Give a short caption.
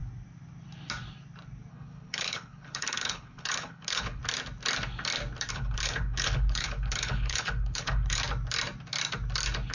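Hand ratchet clicking as bolts are run in on an oil pump, through the holes in its chain sprocket.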